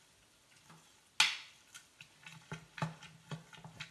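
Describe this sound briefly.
A hand mixing a damp makgeolli mash of cooked rice and nuruk in a large glass jar.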